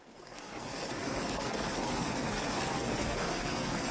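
Water running steadily, a continuous splashing hiss that fades in from silence over the first second or two.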